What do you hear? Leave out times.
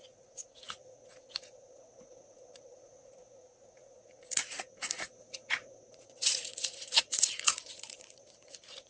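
Glossy glitter slime being pulled out of a plastic cup and pressed by hand.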